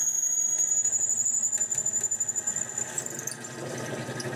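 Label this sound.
drill press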